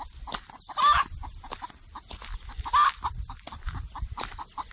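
Chickens squawking: two loud calls, about a second in and about three seconds in, over scattered short clicks and crackles.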